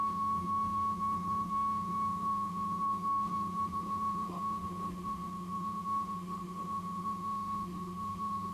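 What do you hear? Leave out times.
Long sustained ringing of a metal meditation instrument: a steady low hum with a clear higher tone above it, pulsing slowly as its tones beat against each other. No fresh strike.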